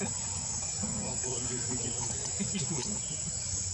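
Steady high-pitched drone of an insect chorus, like crickets, with a few short clicks. The sharpest click comes about three seconds in.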